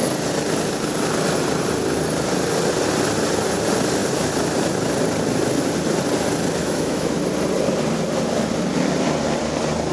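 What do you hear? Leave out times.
Rescue helicopter lifting off and climbing away: a steady, loud rotor and turbine noise with a low rhythmic beat from the blades.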